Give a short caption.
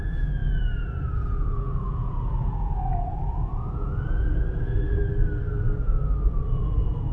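An emergency vehicle's siren sounding a slow wail.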